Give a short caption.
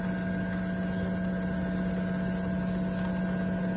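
Richpeace automatic furniture sewing machine running as it stitches a large padded headboard panel: a steady mechanical hum with a high whine above it.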